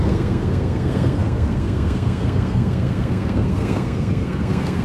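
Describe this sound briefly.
Boat engines running with a steady low hum, under wind buffeting the microphone and the wash of water.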